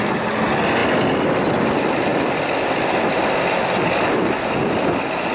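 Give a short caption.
KhTZ T-150K tractor's diesel engine running steadily under load as it pulls a five-furrow moldboard plough through the soil, with wind on the microphone.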